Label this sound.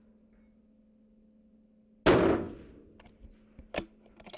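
rifle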